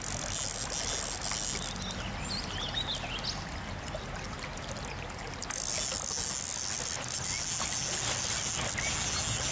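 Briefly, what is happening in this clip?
A hooked fish splashing at the surface of a stream as it is played on a fly rod, in two spells.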